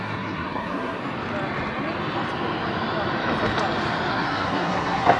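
Steady road noise of a moving car at highway speed, a rush of tyres and engine that grows a little louder, with a brief knock near the end.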